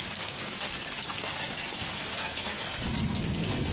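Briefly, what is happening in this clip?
Light, steady rain falling, with small drop ticks.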